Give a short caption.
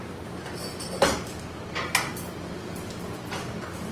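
A few sharp clacks and knocks from a hospital stretcher's side rails as they are lowered.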